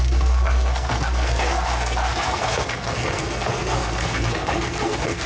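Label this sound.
canvas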